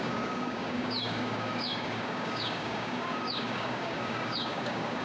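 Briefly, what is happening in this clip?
Small birds chirping.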